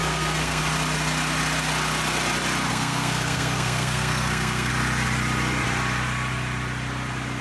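DuraMax 12000 portable generator engine running steadily, with an even hum, growing quieter in the last few seconds.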